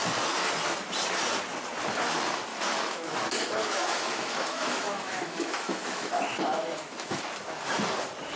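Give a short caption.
Footsteps and shuffling of several people moving through a doorway toward basement stairs, with handling rustle and faint murmured voices.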